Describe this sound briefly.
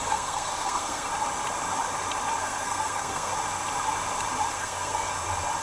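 Steady underwater background hiss with faint crackling and a few small clicks.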